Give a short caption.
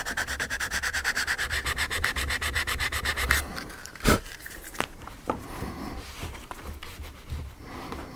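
A small piece of sandpaper rubbed by hand over the cut-off ends of wooden dowels, smoothing them flush.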